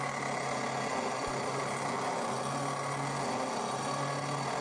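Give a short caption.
CNC granite engraving machine running, its spindle whining steadily as the engraving bit grinds into black granite.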